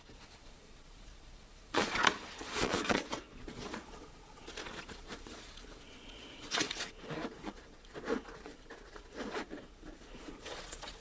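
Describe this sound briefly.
Small plastic accessory bags and cardboard packaging crinkling and rustling as they are handled, in irregular crackles with louder clusters here and there.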